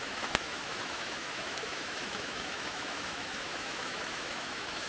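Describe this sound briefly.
Steady rain pattering on the rainforest, with a few sharp knocks of a machete striking a wet fallen log.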